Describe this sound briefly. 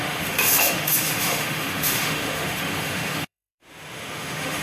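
A spatula stirring and scraping through a cooked potato and pointed gourd curry in a kadhai, the thick gravy sizzling steadily, with a few sharper scrapes against the pan.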